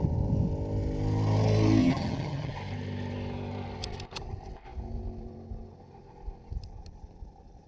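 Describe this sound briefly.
Small engine on a homemade motorized bicycle passing by.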